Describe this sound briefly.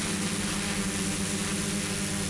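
Hexacopter's electric motors and propellers humming steadily while it hovers, heard from the camera on board.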